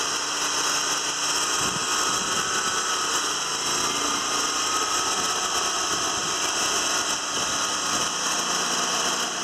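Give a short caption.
TimberKing 2000 band sawmill running steadily, its engine driving the band blade as the saw head travels along the track.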